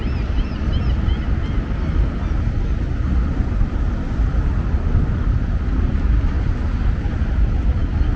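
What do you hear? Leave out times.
Outdoor city ambience.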